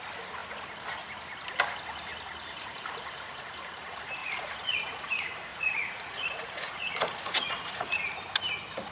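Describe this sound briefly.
Shallow, low-running stream flowing, with a few sharp knocks.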